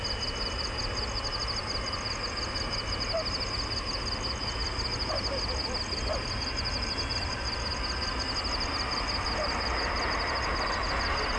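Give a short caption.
Distant jet engine rumble from a Boeing 777-300 on the ground, under a steady high-pitched trill.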